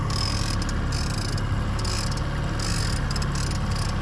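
Outboard motor running steadily at trolling speed, a constant low hum, with a rapid high ticking that comes and goes over it.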